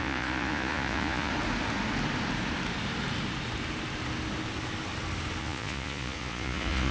Soundscapes > Urban
Night Kids playing at playground vTWO October 4 2025
A nightime recording of young kids playing, fairly late at night, at a neighborhood park in a small Illinois town. The genuine sound of the kids, with not a care in the world and only enjoying the moment, echos all around the mostly sleeping houses. I really love this soundscape because it brings me back instantly to my own childhood; a childhood from a real place many miles from where I live now. I can listen to this and all of my adult troubles of today, literally melt away. This was recorded with a Marantz PMD 661 using a highly directional, Sennheiser MKH 8070. Recorded on Saturday night, October 4 2025 at 8:45PM at night.